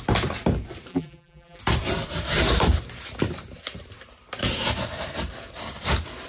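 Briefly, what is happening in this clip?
Olight Oknife Beagle folding knife slicing through double-wall corrugated cardboard in repeated strokes: a rough scraping, tearing sound broken by sharp crackles, with two short pauses in the latter half.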